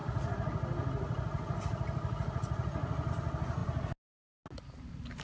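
A small engine idling steadily with a fast, even throb. It cuts off suddenly about three and a half seconds in, leaving quieter outdoor background with a few light clicks.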